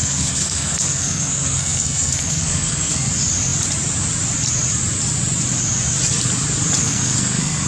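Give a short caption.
Steady low engine hum, as from running motor vehicles, with a constant thin high-pitched whine above it and a few faint ticks.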